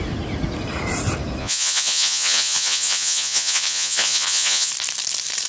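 Bacon sizzling on a hot flat-top griddle: a dense hiss with constant sharp crackling pops, starting suddenly about one and a half seconds in after faint background noise.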